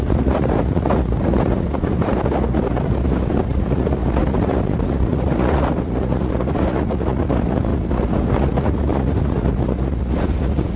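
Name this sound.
wind noise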